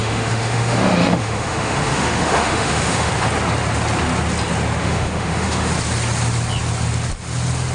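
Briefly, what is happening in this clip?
Suzuki outboard motor idling with a steady low hum as the boat moves slowly away from the dock, with wind on the microphone.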